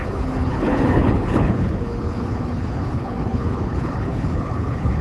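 Caterpillar 992G wheel loader's diesel engine running loud and steady under load while it dumps a bucket of earth into a dump truck.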